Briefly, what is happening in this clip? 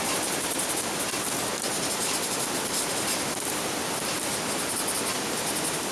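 Paper blending stump rubbing over colored pencil on paper, blending and softening the color in faint, irregular scratchy strokes.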